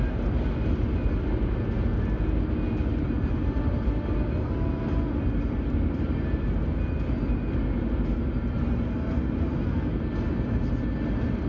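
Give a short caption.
Steady road noise heard inside a car cruising on a highway: tyre rumble and engine running evenly, with no change in pace.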